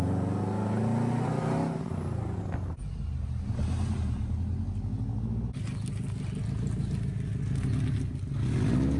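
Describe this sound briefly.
Subaru WRX's turbocharged flat-four engine and exhaust accelerating.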